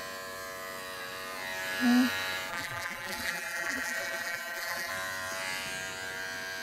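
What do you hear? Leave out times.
Wahl Bravura cordless dog clipper running steadily with an even electric buzz as it clips a Maltese's coat, its pitch dipping briefly a few times.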